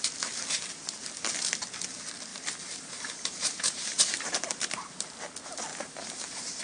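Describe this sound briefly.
Puppy training pads crinkling irregularly with many small clicks and crackles as nursing puppies and their mother shift on them.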